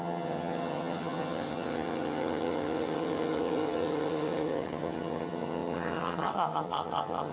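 Treadmill DC motor switched on, belt-driving a washing-machine universal motor: a steady electric motor hum with strong steady tones that starts abruptly. About six seconds in, a rapid rhythmic pulsing of about five strokes a second joins it, as the universal motor self-excites as a generator and lights its incandescent bulb.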